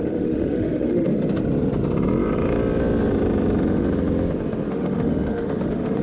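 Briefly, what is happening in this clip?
Vintage scooter's two-stroke engine running on the road, its pitch rising and falling with the throttle and gear changes. It bogs down as it runs rich, a fault the rider expects a dyno tune to sort.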